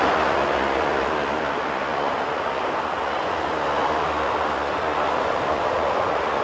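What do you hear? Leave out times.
Jet noise from an Airbus A350-900's Rolls-Royce Trent XWB engines on final approach at landing power, a steady rumble with hiss.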